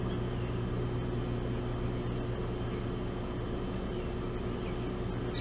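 A steady low hum, with a few faint, short high-pitched bird chirps over it, the clearest near the end.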